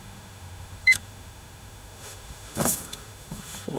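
Fluke 1625 earth ground tester giving one short, high beep about a second in, as a ground-resistance measurement finishes. A brief rustle of handling noise follows near the three-second mark.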